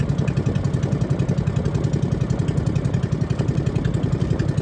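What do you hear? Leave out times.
Small engine of a motorized outrigger fishing boat running steadily under way, a fast even chugging that does not change.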